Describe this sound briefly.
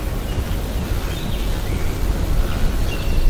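Woodland ambience.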